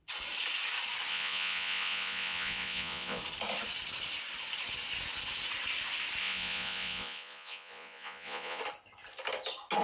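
Kitchen tap running full onto a dishwasher's flat mesh filter plate in a stainless steel sink, the water spattering off the metal. It turns on abruptly about half a second in and shuts off about seven seconds later, followed by a few short, irregular splashes and knocks as the wet filter parts are handled.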